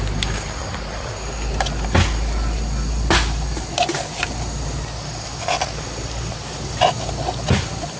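Dry bamboo and twigs snapping: a handful of sharp cracks, the loudest about two and three and a half seconds in and another near the end, over faint rustling.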